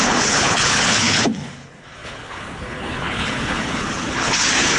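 Ice hockey rink noise picked up from behind the goal: skates on the ice and play around the net. About one and a half seconds in there is a sharp knock, after which the sound drops away suddenly and builds back up over the next few seconds.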